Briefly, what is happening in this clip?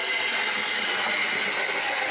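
A 1976 Airfix Railway System OO-gauge Great Western prairie tank model locomotive running along the track pulling two coaches.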